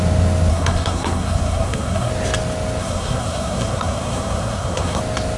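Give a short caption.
Scattered light clicks and taps as fingers press and smooth wet clay against the rim of a fired-clay mould.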